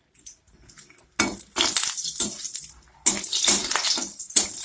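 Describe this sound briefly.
Flat metal spatula scraping and knocking against a kadai (wok) while turning bori, sun-dried lentil dumplings, frying in a little oil.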